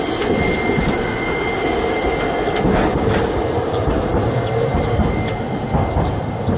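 A Hiroshima Electric Railway 5100-series Green Mover Max low-floor articulated tram passing and pulling away along street track. Its wheels clack over the track, with sharp clicks mostly in the second half, over a rumble and a thin steady high whine.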